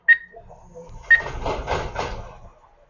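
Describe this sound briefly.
ATM keypad beeping as keys are pressed.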